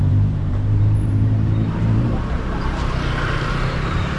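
A vehicle engine running with a steady low hum. About halfway through, the hum drops away and a broader rushing noise takes over.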